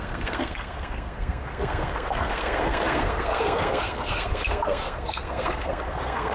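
Flowing river water washing around a wader, over a steady low rumble of wind on the microphone, with a run of small splashes around the middle.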